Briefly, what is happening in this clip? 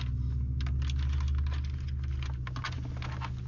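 Hands handling wiring and plastic trim inside a truck dashboard: rustling cables and a run of small clicks and taps as wires are tucked up behind the dash panel, over a steady low hum.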